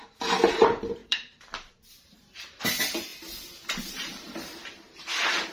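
Handling noise: a few short knocks, scrapes and rustles as two cut wooden broomstick perches are moved about over a wire bird cage, the loudest about half a second in, about three seconds in, and near the end.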